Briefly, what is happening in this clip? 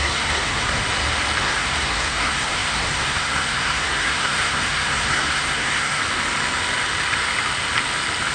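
OO gauge model train, a Hornby Class 71 electric locomotive hauling coaches, running along the layout track: a steady rolling hiss of wheels on the rails.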